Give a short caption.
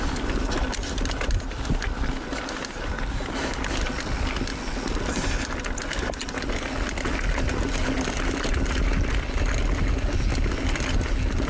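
Mountain bike ridden over rough, rocky singletrack: tyre noise on dirt and rock with constant rattling clicks from the bike, and wind rumbling on the microphone.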